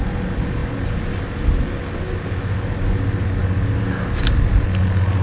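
Low rumble of wind buffeting the microphone, with a faint steady hum underneath and one sharp click about four seconds in.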